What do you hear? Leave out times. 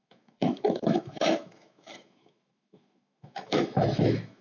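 Hands opening a cardboard box: scrapes, taps and rustles of cardboard and a paper seal being peeled off. They come in three bunches.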